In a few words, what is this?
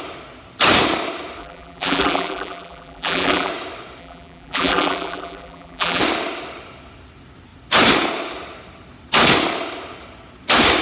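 pistol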